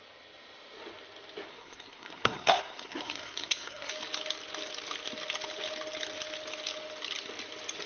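Twin-shaft shredder's steel cutters chewing up a giant gel-filled glitter stress ball: two loud cracks about two seconds in as the blades bite into it, then continuous wet crackling and splashing as the gel is torn up, over a steady whine from the machine.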